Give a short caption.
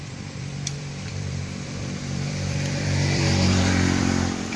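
A motorcycle passing by.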